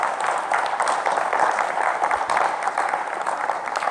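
Audience applauding, a dense, steady crowd of clapping hands.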